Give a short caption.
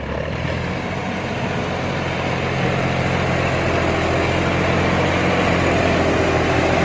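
John Deere 5310 tractor's three-cylinder diesel engine running under load as it pushes soil with a front dozer blade, with a higher whine over it that shifts in pitch.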